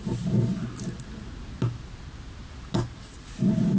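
Small neodymium magnet spheres clicking as they snap together while the magnet shapes are joined by hand: about four sharp clicks, the loudest about three seconds in, with faint handling rustle between them.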